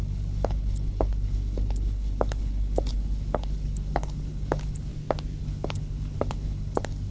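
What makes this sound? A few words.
footsteps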